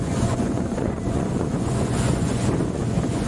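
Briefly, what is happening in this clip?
A boat's engine running steadily under the rush of water, with wind buffeting the microphone.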